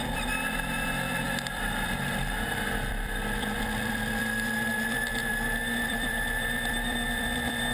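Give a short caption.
Off-road race buggy's engine running at steady high revs under way on a dirt road, its pitch shifting slightly a few times, over a constant rush of noise.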